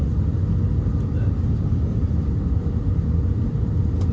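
Steady low rumble of an Airbus A319's engines and rushing airflow heard inside the passenger cabin on short final approach, with a faint steady tone. A single light click comes near the end.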